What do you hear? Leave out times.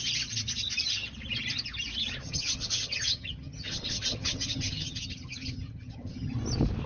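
A flock of budgerigars chirping and chattering without pause, with many overlapping high calls.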